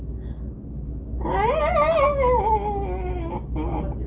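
A girl's voice holding one long wordless, wavering note for about two seconds, starting about one and a half seconds in, rising at first and then slowly falling in pitch.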